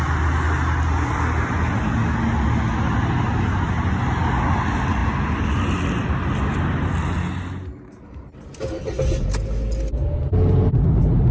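Ordinary city road traffic: a steady noise of passing cars' tyres and engines, which cuts off about seven and a half seconds in. It is followed by a lower rumble of road and engine noise heard from inside a moving car.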